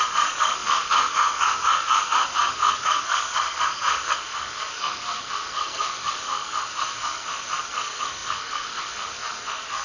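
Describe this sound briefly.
Garden-scale model steam locomotive standing with a steady hiss.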